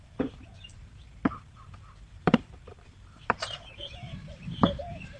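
Bottles set down one at a time on a tabletop: faint, short knocks about once a second.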